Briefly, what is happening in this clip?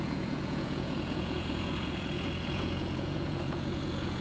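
An engine running steadily at idle, a continuous low hum with a few held tones.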